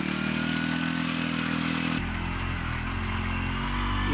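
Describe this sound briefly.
Auto-rickshaw (tuk-tuk) engine running steadily as it drives across a muddy track.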